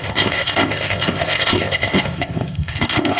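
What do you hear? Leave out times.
Single-cylinder diesel engine driving an irrigation water pump.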